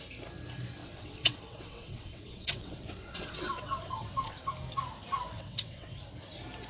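A chicken clucking in a quick run of short notes near the middle. Before it come two sharp clicks about a second apart, which are the loudest sounds, and another click follows the clucks.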